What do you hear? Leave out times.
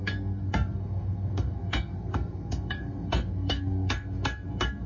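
Blacksmith's hammer striking a hot horseshoe being forged into a small knife on the anvil.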